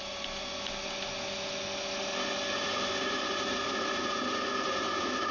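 Warco WM180 mini lathe running while a Glanze indexable chamfering tool cuts a chamfer on a spinning metal bar. From about halfway in, a higher ringing builds and grows louder as the cut goes deeper: tool chatter.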